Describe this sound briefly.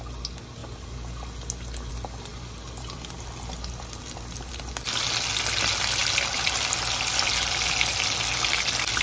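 Coated chicken pieces deep-frying in hot oil: a bubbling, crackling sizzle with scattered pops.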